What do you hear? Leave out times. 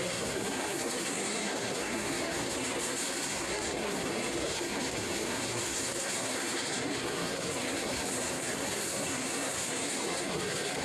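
A heavy grain train's loaded covered hopper cars rolling past at close range: steel wheels running over the rails with a steady, loud clickety-clack and rumble.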